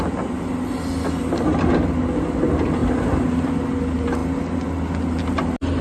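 Excavator diesel engine running steadily while its bucket scrapes and drops crushed stone and soil, with scattered clatter of stones. The sound cuts out for an instant near the end.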